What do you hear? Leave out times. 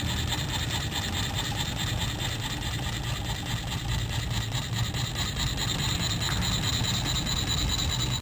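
Homemade Stirling engine, built from salvaged parts and heated by a spirit lamp, running steadily: a fast, continuous mechanical clatter from its crank linkages and spinning flywheel.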